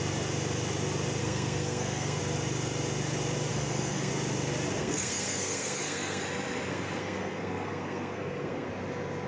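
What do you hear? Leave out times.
Madrid Metro 7000-series electric train running in an underground station: a loud, steady hum with several steady tones from its electrical equipment.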